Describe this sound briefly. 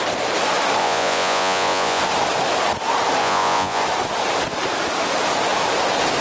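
Hurricane-force wind of a hurricane's eyewall blowing steadily, a dense rushing noise.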